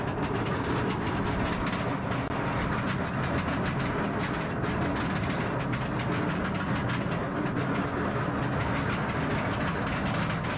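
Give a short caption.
Chain lift of a Bolliger & Mabillard dive coaster hauling the train up the lift hill: a steady mechanical rattle with fast, even clicking from the chain and anti-rollback.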